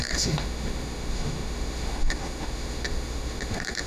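Handling noise from a V-Force Grill paintball mask: scattered plastic clicks and rustles as the strap clamps are pinched and worked loose from the frame, with one louder dull knock a little past two seconds in.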